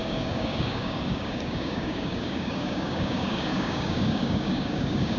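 Boeing 777-300ER's twin GE90 turbofans at takeoff thrust during the takeoff roll, a steady low roar that grows slightly louder in the last seconds as the airliner lifts off.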